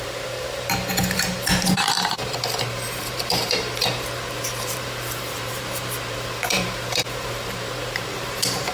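Plastic and metal shower valve trim parts being handled and pressed onto a Moen shower cartridge stem: a cluster of rustling and clicks about half a second in, then single sharp clicks every second or two. A steady low hum runs underneath.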